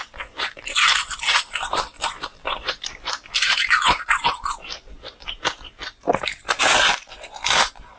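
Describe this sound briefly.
Close-miked biting and chewing of a block of frozen ice: sharp cracks as pieces are bitten off.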